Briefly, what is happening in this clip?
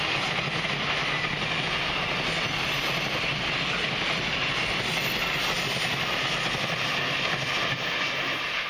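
Freight train of container wagons passing close by.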